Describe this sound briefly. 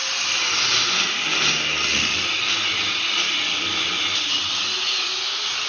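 Electric angle grinder cutting metal.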